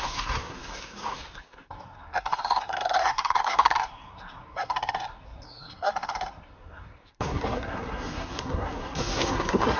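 A flock of geese honking in flight overhead: a run of honks in several bursts over about five seconds, cutting in and out abruptly, with rustling noise on either side.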